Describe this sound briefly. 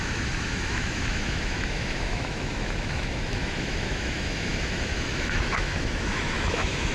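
Steady rushing roar of Victoria Falls and its drenching spray, with wind buffeting the microphone.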